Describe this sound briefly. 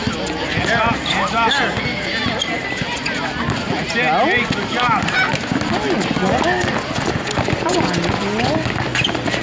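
Sounds of a basketball game in play: indistinct voices of players and spectators calling out, with the ball bouncing and players' feet running on the court.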